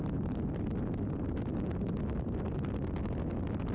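Wind buffeting the microphone of a hood-mounted camera, over the steady rumble of a Dodge Ram 3500 pickup rolling along a gravel dirt road, with frequent small crackles and ticks throughout.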